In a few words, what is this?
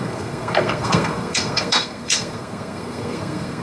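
tool handling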